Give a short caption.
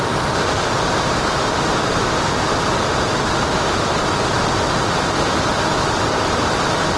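Onboard sound of an FPV Penguin RC plane in flight: a steady rush of wind over the airframe with the even hum of its electric motor and propeller, unchanging throughout.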